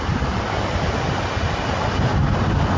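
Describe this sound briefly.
Steady road and wind noise of a car driving.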